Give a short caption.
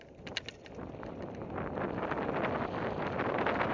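Fuji Thrill mountain bike rolling fast down dirt singletrack: tyre noise on the dirt and wind buffeting the microphone, with frequent clattering rattles from the bike.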